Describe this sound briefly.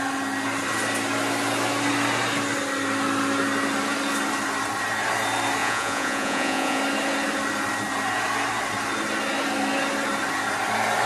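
Hoover Concept upright vacuum cleaner running steadily as it is pushed over a rug and floor: a steady motor hum under a broad hiss that swells a little now and then.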